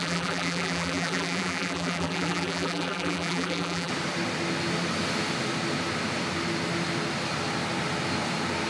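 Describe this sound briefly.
Twin turboprop engines of an ATR 72-600 airliner running on the ground: a steady propeller drone with a turbine whine.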